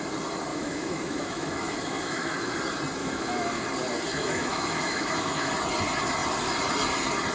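Steam-hauled heritage train behind LMS Ivatt tank engine 41312 running steadily, heard at an open carriage window: an even rolling rush of wheels on rail with hiss, growing slightly louder.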